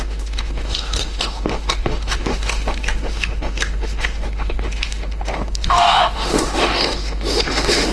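Close-miked chewing and biting of braised lamb ribs: a run of wet mouth smacks and clicks, with the meat being pulled apart from the bones by hand.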